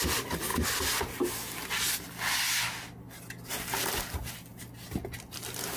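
Unboxing handling noise: foam packing end caps rubbing and knocking against a cardboard box as a projector is slid out, with a louder rustle a little past one and a half seconds in, then the plastic bag around the projector crinkling under the hands.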